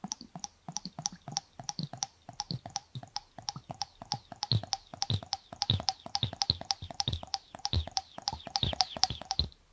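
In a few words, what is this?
syringe liquid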